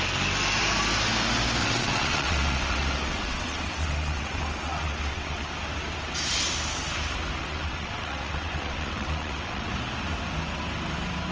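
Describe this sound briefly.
Busy street traffic.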